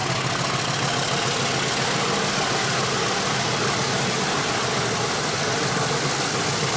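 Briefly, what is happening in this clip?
British Rail Class 50 diesel locomotive's English Electric V16 engine running steadily under a station roof.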